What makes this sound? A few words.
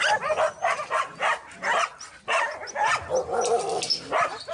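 dogs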